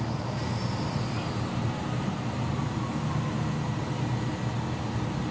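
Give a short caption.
Fire trucks' diesel engines running steadily.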